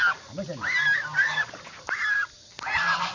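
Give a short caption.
African goose honking over and over, many short calls in a row, as it is held by hand after being caught: distress calls that sound sad.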